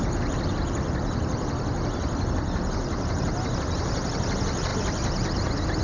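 Steady low rumble of wind buffeting the camera microphone.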